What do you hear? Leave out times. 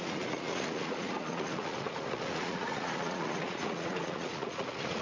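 New Zealand Railways JA class 4-8-2 steam locomotive No. 1250 passing close by with its train.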